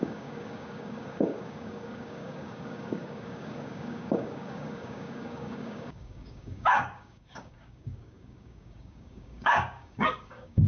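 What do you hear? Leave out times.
A puppy barking at its own reflection in a mirror.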